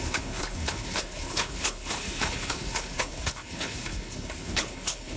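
Two metal spatulas chopping sliced ribeye steak, onions and peppers on a flat-top griddle, the blades knocking sharply against the steel plate about three times a second.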